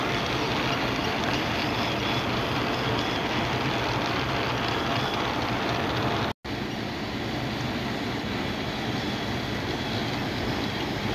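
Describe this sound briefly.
HO scale model track-maintenance train running along the layout's track, a steady rolling noise of small wheels on rail.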